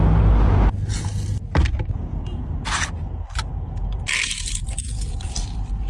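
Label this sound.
papad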